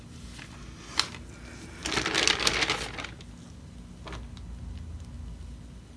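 A sharp click about a second in, then about a second of crinkling as the wet canvas is handled and picked up from the paper-covered work table.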